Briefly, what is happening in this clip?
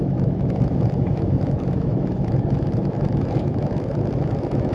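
Truck's diesel engine running steadily with road noise, heard from inside the cab while driving.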